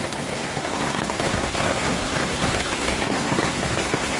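Steady rain pattering on a plastic tarp tipi cover, heard from inside, with many small separate drop taps.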